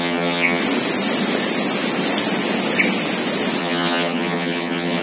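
Steady high-pitched drone of an insect chorus, with two short faint chirps about two seconds apart.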